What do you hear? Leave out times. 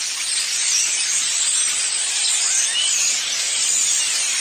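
A flock of many small birds calling at once in the trees: a dense, unbroken wash of overlapping short, high chirps and twitters.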